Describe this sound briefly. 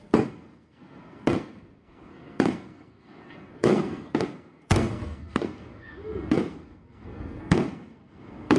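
Aerial fireworks shells bursting in a steady barrage.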